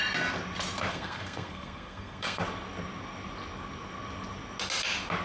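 Kitchen handling sounds at a pot of curry on a gas hob: a few short clinks and knocks in four quick groups, the last near the end the loudest, over a faint steady hum.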